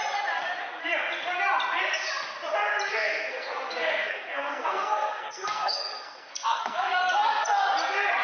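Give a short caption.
Indoor volleyball being played in a gymnasium: players' voices calling and talking, with repeated sharp smacks of hands on the ball and other sharp knocks, echoing in the large hall.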